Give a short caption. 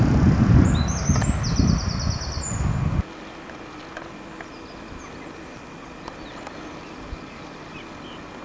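A low rumbling noise that fades, with a songbird singing rapid trills of repeated high notes.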